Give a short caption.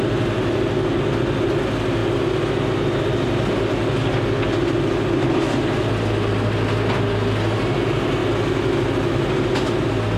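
John Deere 5085M tractor's diesel engine running steadily while it drives a brush hog (rotary cutter) down a trail: an even drone with no change in engine speed.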